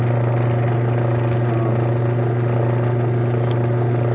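Metal lathe running steadily with an even, low hum, spinning an antique sewing machine handwheel in its chuck.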